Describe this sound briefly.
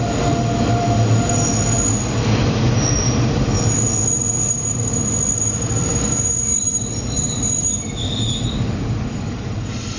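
Diesel train running along the rails, its wheels squealing in thin, high tones now and then.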